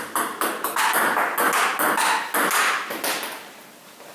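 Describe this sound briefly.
Table tennis ball hit back and forth in a practice rally.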